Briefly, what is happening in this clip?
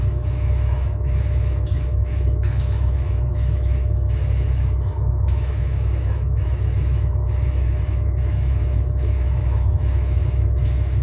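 Aerosol spray-paint can hissing as a covering coat goes on, the hiss breaking off briefly again and again between passes, over the steady low hum of a running fume extraction fan.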